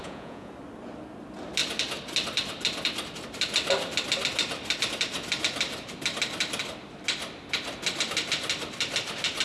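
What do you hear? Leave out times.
Fast typing on a keyboard: long runs of rapid key clicks broken by a few short pauses.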